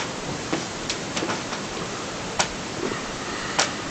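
Light, irregular clicks and clacks from handling a Crosman M4-177 plastic-bodied air rifle, the sharpest about two and a half seconds in and near the end, over a steady hiss.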